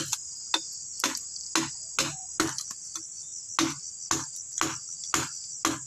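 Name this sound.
mallet and chisel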